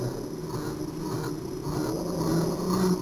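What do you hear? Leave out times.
Electric motor and gear whine of a radio-controlled scale rock crawler working over creek-bed rocks, getting louder as it passes close by.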